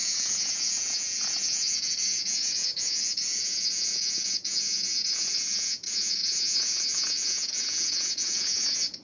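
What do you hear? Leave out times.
A captured cicada buzzing loudly in distress.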